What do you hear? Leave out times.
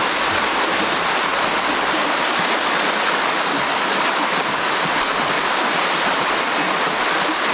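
Shallow river running over rocks, a steady rush of water noise.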